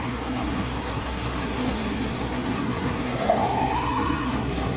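Vehicle engines running with a steady low hum, and a single short rising siren whoop about three and a half seconds in.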